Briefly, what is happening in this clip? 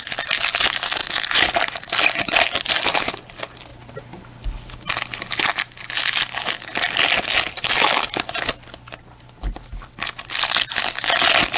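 Foil trading-card pack wrappers being torn open and crinkled.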